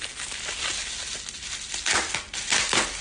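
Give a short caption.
Packaging crinkling and rustling as wrapped nail polish bottles are unwrapped by hand.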